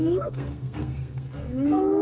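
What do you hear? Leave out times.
Spotted hyena whooping: a series of long calls that rise in pitch, several ending in a sharp upward sweep, over a steady low hum.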